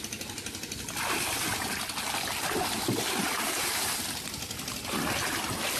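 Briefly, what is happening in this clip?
Muddy canal water splashing and sloshing around a man wading chest-deep and groping by hand in a bank hole for fish.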